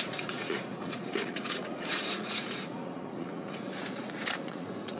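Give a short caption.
Crunchy baked sweet potato sticks being chewed close to the microphone: irregular crisp crunches and clicks in a few clusters.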